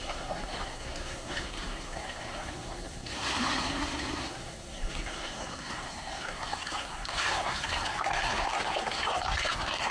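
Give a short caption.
Water running from an outdoor tap into a glass bowl as leaves are rubbed and rinsed in it by hand.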